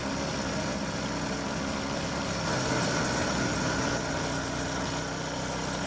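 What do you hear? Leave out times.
Jawa Babetta 210 moped's small single-cylinder two-stroke engine running under way.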